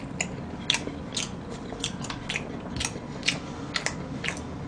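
A person chewing a mouthful of chocolate cake with raisins: a string of short mouth clicks and smacks, about two a second.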